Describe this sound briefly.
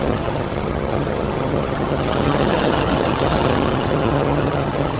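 Rough surf breaking and sloshing with strong wind buffeting the microphone, swelling louder now and then.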